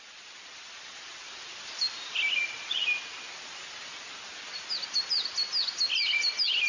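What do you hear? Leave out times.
Steady outdoor wind noise, with a bird singing over it.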